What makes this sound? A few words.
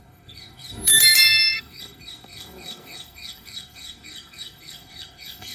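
bird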